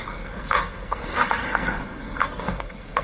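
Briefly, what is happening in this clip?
Irregular sharp clicks and knocks of hard plastic toy parts: a toy tractor being handled and a toy screwdriver pressed and tapped against it.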